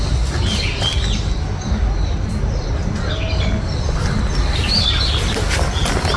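Wild birds calling in woodland: scattered short chirps and tweets, with a quick rapid trill about six seconds in, over a steady low rumble.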